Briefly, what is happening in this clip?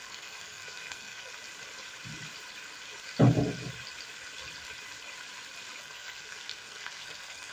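Diced carrots, bell peppers and onion sizzling in hot oil in a pan, with a steady frying hiss.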